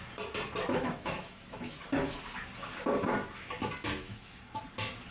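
Kitchen clatter: metal pots, pans and utensils being handled, with a series of irregular knocks and clinks.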